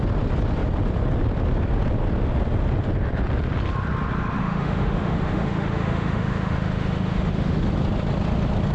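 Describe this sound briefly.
Onboard sound of an 18 hp super kart's engine running hard through a racing lap, its note rising and falling with the throttle.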